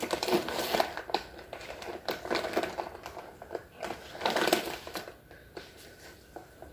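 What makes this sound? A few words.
crinkling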